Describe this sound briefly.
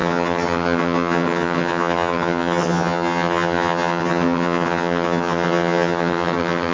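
Steady rushing background noise with a faint low hum, as loud as the speech around it.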